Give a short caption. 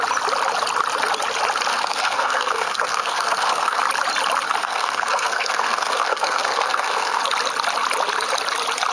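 Shallow stream water flowing and trickling over stones close to the microphone, a steady, unbroken splashing.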